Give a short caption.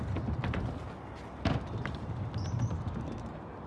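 Small hard wheels rumbling over the concrete of a skatepark.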